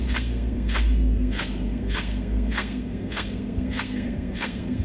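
Cold welding machine firing pulse after pulse through its tungsten needle onto an aluminium plate seam with filler wire: a short, sharp snap about every 0.6 seconds, evenly spaced, over a steady low hum.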